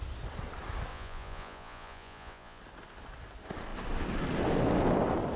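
Skis sliding and scraping over packed snow during a downhill run, with wind buffeting the microphone. The scraping swells louder about three and a half seconds in for roughly two seconds, then eases.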